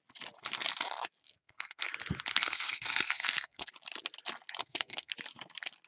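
Foil trading-card pack wrapper crinkling and rustling in gloved hands, with cards being handled. It goes in short crackly runs, with a brief pause about a second in.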